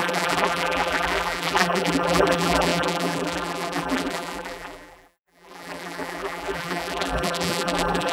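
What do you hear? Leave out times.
Sea waves washing on the shore, with some wind, swelling and easing slowly.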